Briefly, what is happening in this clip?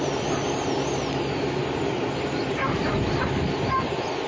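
A steady motor-like drone runs underneath.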